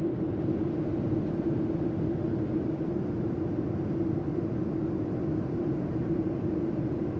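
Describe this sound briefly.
Steady cabin drone of a Boeing 737-800 in flight: engine and airflow noise heard from a window seat, with a steady low hum running through it and no change in pitch or level.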